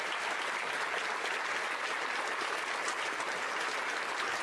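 An audience clapping, a steady round of applause.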